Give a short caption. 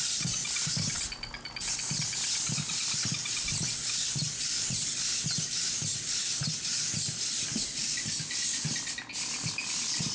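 Lynxmotion hexapod robot's hobby servos whirring with a steady high buzz as it walks.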